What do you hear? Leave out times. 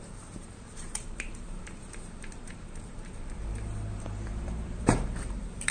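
A few scattered, sharp little clicks and knocks from hands handling a small plastic spray bottle and a cleaning-pad roller over a cardboard box.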